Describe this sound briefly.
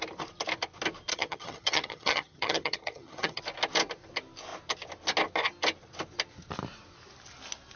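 Ratchet wrench and socket clicking as a seat belt anchor bolt is turned.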